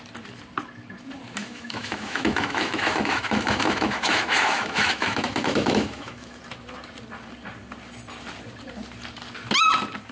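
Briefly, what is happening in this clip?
Labrador puppies scrabbling and tussling on newspaper.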